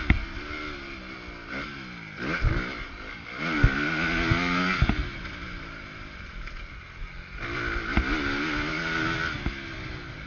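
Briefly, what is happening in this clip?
A 2015 Honda CRF250 four-stroke single-cylinder motocross bike's engine revving up and dropping off again and again as the rider works the throttle, heard onboard. Several sharp knocks cut through it along the way.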